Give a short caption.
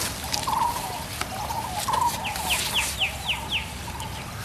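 Birds calling.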